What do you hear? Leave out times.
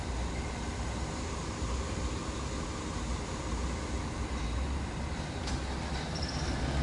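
Lonking CDM6150 excavator running, a steady low diesel rumble, while its boom and bucket are worked hydraulically, with a few faint clicks.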